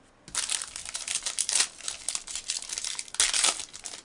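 Foil wrapper of a trading-card pack crinkling and tearing as it is pulled open by hand. It starts about half a second in and is loudest near the end.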